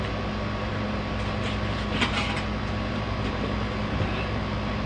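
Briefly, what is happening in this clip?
Steady machine hum, with a few sharp knocks and clunks as plastic bins and a hand truck are handled.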